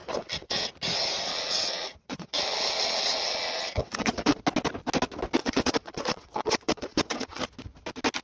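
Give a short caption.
Air hissing out of an inflatable water ball in three separate stretches, each starting and stopping abruptly, while the ball's plastic crackles and rustles as it is worked loose from inside a sphere of paste-stiffened jute cord.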